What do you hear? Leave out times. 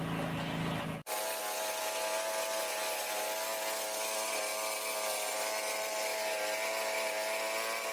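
Small petrol engine driving the air compressor for a paint spray gun, running steadily.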